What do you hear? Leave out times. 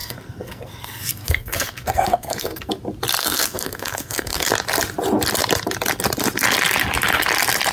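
A plastic surprise capsule and its wrappers being handled and opened: irregular crinkling and tearing of thin plastic and paper, with sharp clicks and knocks of the hard plastic capsule halves.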